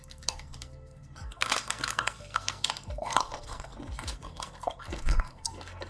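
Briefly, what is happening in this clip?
Close-miked biting and chewing of chocolate-coated ice cream bars: the hard coating cracks and crunches with each bite, over and over, with quieter chewing between bites.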